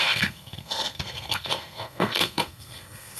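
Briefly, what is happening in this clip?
Paper comic pages being handled and turned: a few light taps.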